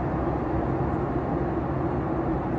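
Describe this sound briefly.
Steady cabin noise of a Boeing 737 MAX 8 in flight, heard from a window seat beside the wing: the CFM LEAP-1B turbofan's drone and airflow rush, with a low steady hum underneath.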